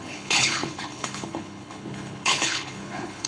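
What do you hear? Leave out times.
Raw chicken pieces sizzling in a metal wok, with a metal spatula scraping the pan and turning the meat.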